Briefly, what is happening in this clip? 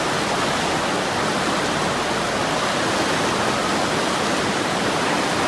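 Canal water rushing over a low weir: a steady, even rush of white water that begins abruptly and holds at one level throughout.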